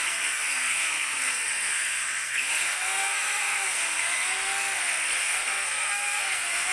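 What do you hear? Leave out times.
1,050-watt Makita electric circular saw running with no load, its motor and blade giving a loud steady whine.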